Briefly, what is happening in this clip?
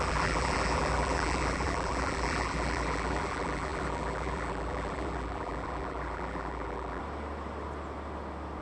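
Diesel train passing on the Sekihoku Main Line.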